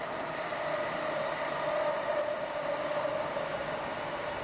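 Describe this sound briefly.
Traction motors of an E233-7000 series electric train's motor car whining, heard inside the passenger cabin over the rumble of wheels on rail. The whine glides slowly and steadily downward in pitch as the train slows for its station stop.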